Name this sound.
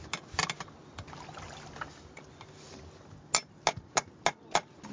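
handling parts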